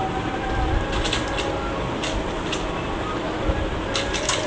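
Small electric motor of a toy remote-control car whirring faintly as its wheels spin freely in the air, dying away after about a second and a half. Then light plastic clicks and taps from the car being handled, loudest in a quick cluster near the end.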